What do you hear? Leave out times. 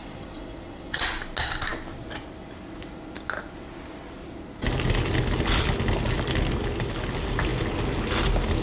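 A glass clip-top jar of roasted barley being opened.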